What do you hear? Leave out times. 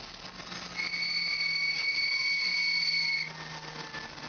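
Ford Fiesta race car's engine running steadily, heard from inside the cockpit, its note dropping slightly as the car slows for a bend. Over it.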